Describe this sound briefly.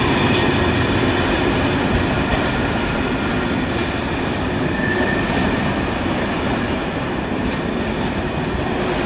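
SNCF Corail passenger coaches rolling past at speed: wheels clattering over the rail joints over a steady rumble, with a faint high ringing.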